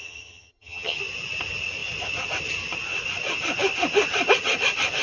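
Steady high-pitched insect chirring, cricket-like, that drops out briefly just under a second in and then carries on.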